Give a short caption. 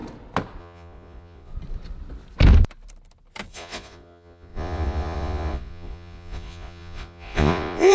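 Car body thunks: a trunk lid and doors shutting.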